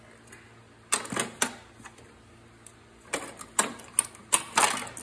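Clicks and clatters of hands working car parts, wire connectors and the fasteners around them, in two bursts of handling, over a low steady hum.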